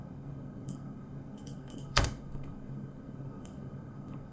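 Computer keyboard keys and mouse buttons clicking: a handful of scattered single clicks, the loudest about two seconds in.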